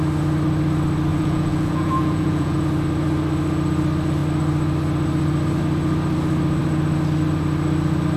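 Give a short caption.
Engine running steadily, a low even drone.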